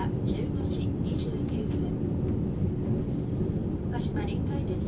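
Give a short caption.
Interior running noise of a JR East E657 series limited express electric train at speed: a steady low rumble with a constant hum, with faint voices of people talking in the carriage.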